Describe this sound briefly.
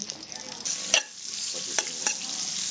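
A spoon stirring and whipping cream cheese and canned corn in a stainless steel pot, scraping with sharp knocks against the pot.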